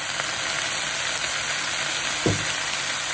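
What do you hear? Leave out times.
Water spinach sizzling in hot oil in a frying pan as it is stir-fried with vinegar just added: a steady hiss.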